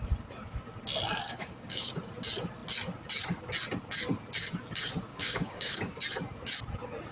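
Hand ratchet with a 19 mm socket worked back and forth to undo a nut on a front spindle: a short rattle of pawl clicks on each stroke, about a dozen strokes at a little over two a second, starting about half a second in and stopping near the end.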